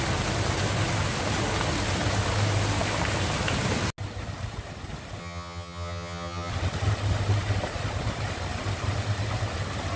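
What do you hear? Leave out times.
Fountain jets and a spray-ball fountain splashing into a canal.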